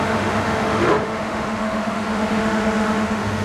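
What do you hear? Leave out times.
A motor running with a steady hum: one strong low tone and several fainter, higher tones that shift a little in pitch.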